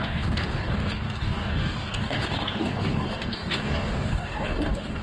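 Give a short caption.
A boat's engine running with a steady low hum, with water sloshing and splashing around the hull and scattered small knocks.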